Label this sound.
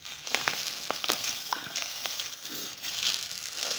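bubble wrap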